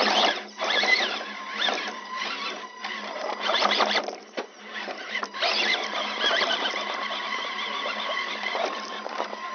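A scale RC rock crawler's electric motor and gear drive whining as it climbs over wooden planks. The pitch rises and falls with the throttle, and it drops out briefly a few times.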